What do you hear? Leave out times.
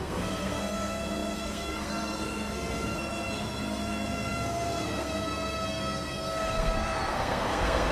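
Jungheinrich EFG 540k electric forklift's hydraulic pump motor whining steadily as the mast raises the forks, its pitch shifting a few times.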